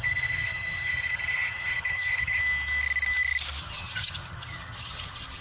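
Garrett pinpointer sounding a steady high-pitched buzzing tone for about four seconds, then cutting off. The tone means there is metal close to its tip in the loose soil.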